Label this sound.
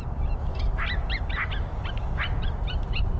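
animal calls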